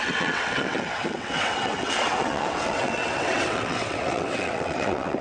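An Airbus A321's twin jet engines at takeoff power during the takeoff roll. A loud steady roar carries a high whine that slowly drops in pitch as the airliner passes.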